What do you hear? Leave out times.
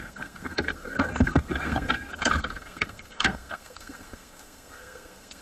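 Irregular rustling and clatter with several sharp clicks and knocks, the sound of tree-climbing rope gear being handled.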